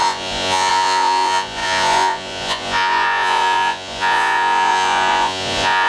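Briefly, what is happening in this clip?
Skew chisel cutting a spinning wooden spindle on a lathe: a series of short cuts, each a scraping hiss with a high ringing tone, broken by brief pauses as the tool is lifted and moved, while a V groove is cut and a bead is rolled.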